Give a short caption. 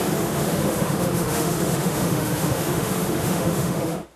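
Hot-air balloon's propane burner firing in a loud, steady roar.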